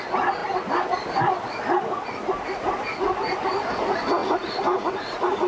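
A herd of plains zebras calling, many short barking calls overlapping without a break.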